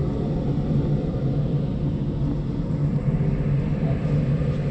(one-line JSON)
{"title": "Swedenborgsgatan, fan noise", "date": "2011-07-17 14:34:00", "description": "A few steps around the corner of the house makes the noise disappear completely. Recorded for World Listening Day 2011.", "latitude": "59.32", "longitude": "18.06", "altitude": "40", "timezone": "Europe/Stockholm"}